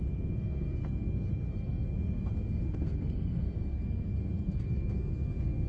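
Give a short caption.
Steady low rumble of engine and airflow noise inside an airliner cabin on final approach, with a faint steady high whine above it.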